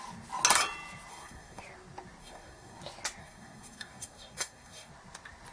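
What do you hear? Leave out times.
Metallic clinks and rattles from handling a circuit board and a soldering iron.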